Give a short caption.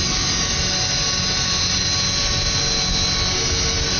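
Tarot 450 Pro electric RC helicopter spooling up.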